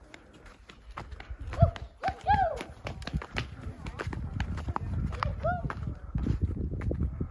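Footsteps scuffing and tapping on bare sandstone slickrock at a quick walk, with a short laugh about one and a half seconds in and a low rumble through the second half.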